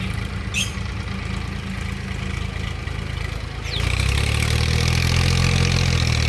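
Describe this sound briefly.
Massey Ferguson 1035 DI tractor's 35 hp three-cylinder diesel engine running under load while tilling, its pitch rising and falling a little.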